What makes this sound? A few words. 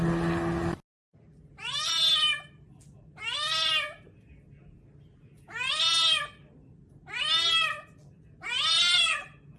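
cat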